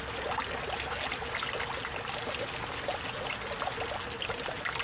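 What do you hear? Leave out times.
Small backyard pond fountain: water from a submersible pump's spray head falling back onto the pond surface in a steady trickle and splash, with many small droplet plinks.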